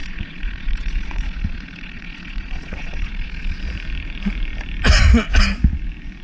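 A clump of oyster shells knocking and scraping down onto a raft's matting: two heavy knocks about five seconds in, after a few small clicks of shell. A steady low rumble runs underneath.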